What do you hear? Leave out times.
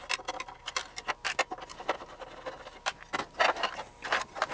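Irregular small metal clicks, taps and short scrapes as a screwdriver works on the aluminium chassis of a Tektronix PS503A power-supply plug-in being taken apart and the module is handled.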